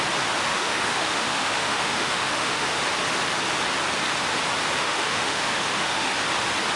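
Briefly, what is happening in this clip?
Steady rain falling: a dense, even hiss in which no single drops stand out.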